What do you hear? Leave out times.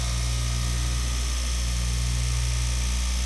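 Electric straight-knife cloth cutting machine running steadily as its vertical reciprocating blade cuts through a stack of fabric: a continuous motor hum with a high steady whine over it.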